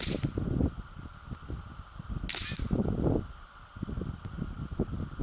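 Three shots from a .25-calibre Kral Puncher Breaker PCP air rifle with a shrouded barrel, fired about two and a half to three seconds apart, the last one at the very end, over a low rumble.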